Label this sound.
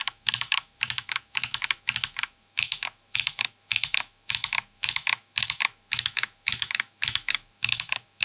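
mechanical keyboard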